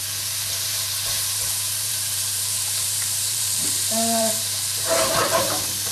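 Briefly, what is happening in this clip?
Carrot sticks and sliced onion frying in olive oil in a pot: a steady sizzling hiss.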